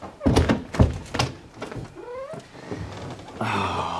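A wooden door being pushed shut, with a few dull thunks, followed a little later by a short rising squeak.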